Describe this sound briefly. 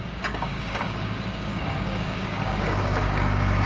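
Backhoe loader's diesel engine running steadily while the backhoe arm digs a trench.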